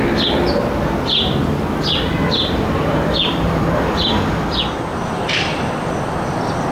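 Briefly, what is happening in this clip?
Small birds chirping.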